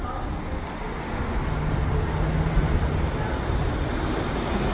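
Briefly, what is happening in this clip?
City street ambience: a steady low rumble of traffic.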